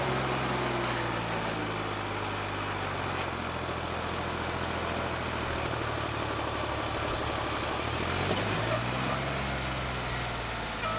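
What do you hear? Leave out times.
John Deere tractor's diesel engine working hard under heavy load, pulling a trolley loaded with a road roller that is stuck in sand.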